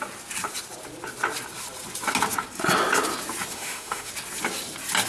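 A spin-on oil filter being screwed on by a gloved hand: intermittent light clicks and scraping against its metal mount.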